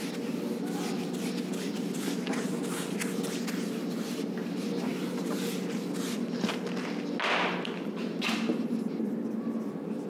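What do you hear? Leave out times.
Shuffling and handling at a whiteboard as it is wiped clean and a marker starts writing, with a few short knocks and scrapes over a steady low hum.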